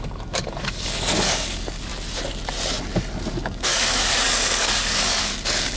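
Clicks and handling rustle inside a car, with a loud, even rushing hiss over the last two seconds.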